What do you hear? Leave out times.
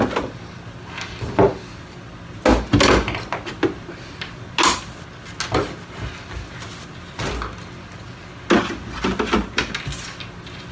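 Hand tools being put back one by one into a plastic Festool TB-2 open-top toolbox with a wooden insert.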